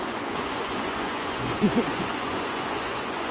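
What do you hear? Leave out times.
Steady rush of a shallow creek running over rocks and riffles.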